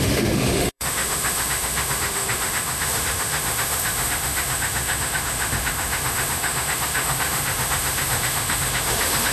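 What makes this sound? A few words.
steam whistle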